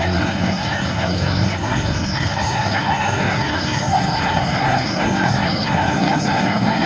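Caterpillar D6R crawler bulldozer's diesel engine running steadily under load as the blade pushes a pile of gravel and sand, with the metallic clatter and squeal of its steel tracks.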